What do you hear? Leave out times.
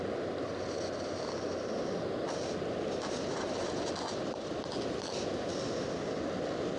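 Steady wash of surf and wind around a wader standing in the ocean.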